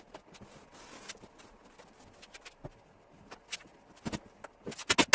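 Pneumatic upholstery staple gun firing staples into a wooden recliner chair frame: a few single shots, then a quick run of about six shots near the end, among softer knocks from handling the chair.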